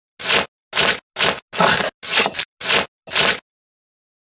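Knife cutting through the crisp, bubbled crackling of roast pork belly: about seven short, sharp crunches, roughly two a second, that stop near the end.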